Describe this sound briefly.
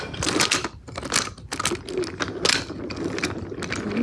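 Wooden toy train and its wagons rolling along wooden track, rattling with a run of sharp clicks and clacks.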